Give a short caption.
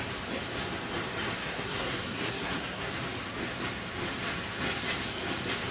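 Freight train of boxcars rolling past at a grade crossing, its steel wheels clicking irregularly over the rail joints above a steady rolling noise.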